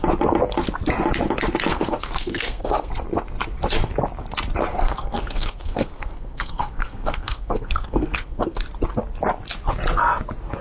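Shell of a large raw prawn cracking and crinkling as it is pulled apart by hand, mixed with close-miked wet chewing and sucking. A quick run of small clicks and crackles, with a louder breathy mouth sound near the end.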